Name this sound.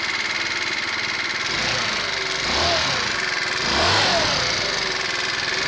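scooter engine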